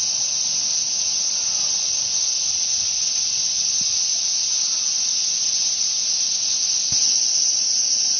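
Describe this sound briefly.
A dense chorus of cicadas buzzing steadily at a high pitch.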